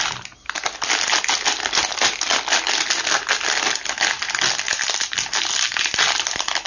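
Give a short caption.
Ice-cream bar wrapper crinkling and crumpling in the hands: a few short bursts.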